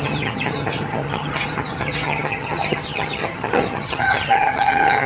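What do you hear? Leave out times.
Red junglefowl rooster calling.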